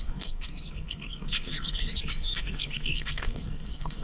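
Wild birds chirping and warbling with short wavy high calls in the middle, over a low steady background, with a couple of sharp clicks.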